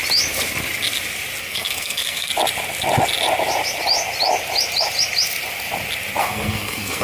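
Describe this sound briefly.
Small birds chirping outdoors.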